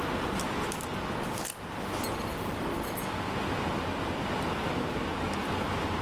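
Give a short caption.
A steady rushing noise with scattered light clicks and clinks of small metal screws and washers being handled.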